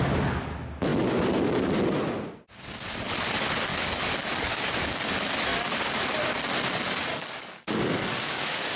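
Fireworks going off, a dense hiss and crackle of fountains and aerial bursts, in several clips joined by abrupt cuts about one, two and a half and seven and a half seconds in.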